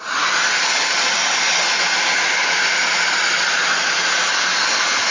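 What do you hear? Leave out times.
Handheld blow dryer running steadily, blowing on starch-sprayed paper sails to set them into a billowed shape.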